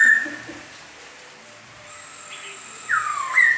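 A caged laughingthrush (khướu mun) singing loud, clear whistled notes that slur up and down. One phrase comes at the start, then a pause, then another phrase of rising-and-falling whistles begins about three seconds in. A thin, steady high whine runs through the second half.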